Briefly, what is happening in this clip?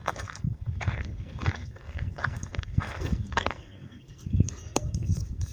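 Footsteps crunching on a gravel-strewn paved surface as a person walks, in a series of short, irregular steps.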